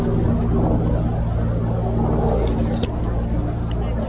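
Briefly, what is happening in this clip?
A steady low engine hum that holds one pitch throughout.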